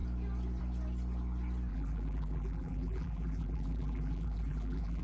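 A small motor humming steadily, with an even hiss over it and no change in level.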